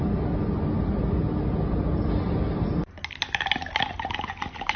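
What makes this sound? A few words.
gnawing animal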